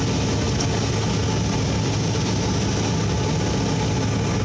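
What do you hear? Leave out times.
Steady drone of a jet airliner in flight, heard from inside the cabin by a window: engine and airflow noise with a strong low hum, starting abruptly a moment in.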